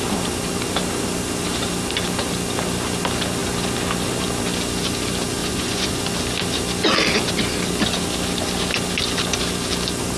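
Horses of a mounted column moving over snow: faint, scattered clicks and knocks of hooves and tack, with a short flurry of them about seven seconds in, over a steady low hum.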